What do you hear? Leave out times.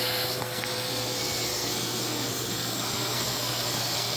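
PAWHAUS pet grooming vacuum running steadily.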